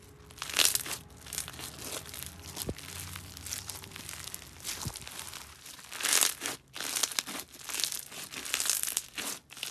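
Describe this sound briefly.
Hands squishing and pressing a clear-glue slushy slime packed with flat opaque beads, giving a steady run of crunching crackles.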